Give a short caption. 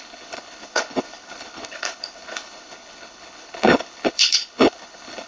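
Sharp clicks over a faint steady hiss.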